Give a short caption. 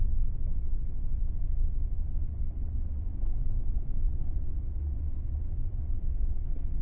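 Low, continuous rumble of a car driving along a town road, engine and road noise swelling and easing several times.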